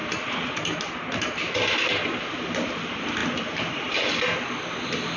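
Chocolate cream biscuits being snapped into pieces by hand and dropped into a stainless steel mixer jar: faint crisp snaps and clicks, with louder crackling about two seconds in and again about four seconds in.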